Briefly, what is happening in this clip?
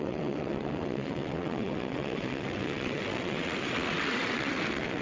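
Small Caribbean waves lapping and washing over the sandy shore.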